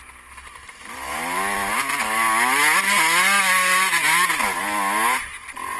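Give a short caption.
Kawasaki motocross bike's engine, heard from the rider's helmet, revving up and falling back again and again as the throttle is worked.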